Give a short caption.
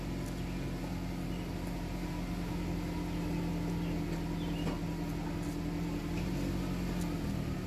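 Nissan Rogue SUV engine idling steadily close by, a constant low hum.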